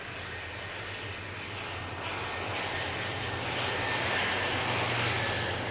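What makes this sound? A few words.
turboprop aircraft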